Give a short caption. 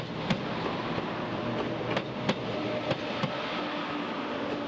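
First ScotRail Class 170 Turbostar diesel multiple unit running past and drawing away, its wheels clicking over rail joints with a steady engine and transmission hum that fades as it goes.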